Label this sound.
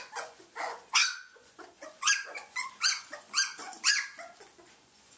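puppy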